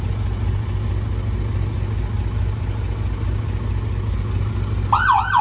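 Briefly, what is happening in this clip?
Fire truck idling with a steady low engine rumble.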